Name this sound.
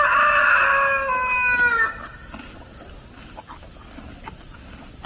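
rooster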